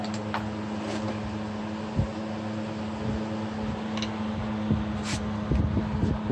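A few light metallic clicks of a wrench and socket working on the scooter's ignition coil mounting bolts, over a steady mechanical hum; close handling rustle comes in near the end.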